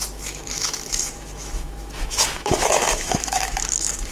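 Soft rustling and crackling of salt being pinched from a small plastic tub and rubbed between the fingers over a bowl of flour, with a few light clicks a little past the middle.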